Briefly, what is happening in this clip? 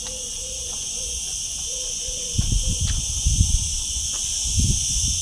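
A steady high-pitched chorus of chirring insects.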